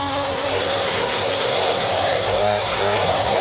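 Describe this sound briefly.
Small two-stroke engine of a handheld lawn tool running at high revs, its pitch wavering up and down as the load changes.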